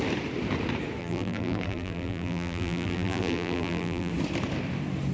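Busy street ambience: car traffic running along the road beside a crowded pavement, with a low steady engine hum coming in about halfway through.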